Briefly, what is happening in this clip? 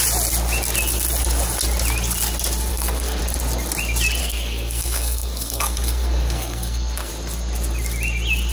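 Dry bamboo poles knocking and rustling as they are handled and tied into a bean trellis.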